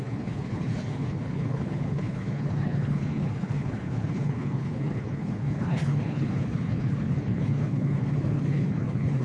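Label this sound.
refrigerator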